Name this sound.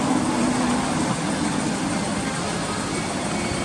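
car exhaust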